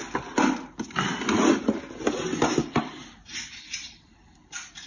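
Handling noise from a metal sweets tin being picked up and turned over. A sharp knock comes about half a second in, then rubbing and rustling, and two more knocks around two and a half seconds in.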